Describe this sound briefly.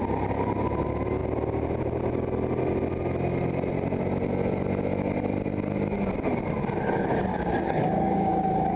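Go-kart engine heard on board, revving up along the straights and dropping back for the corners, over and over through a lap.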